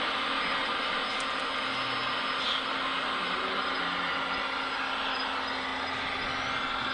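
Radio-controlled Liebherr R 946 model excavator working on its hydraulics: a steady whirring and buzzing of the electric hydraulic pump and motors as it dumps a bucket of soil into a model tipper truck and swings round.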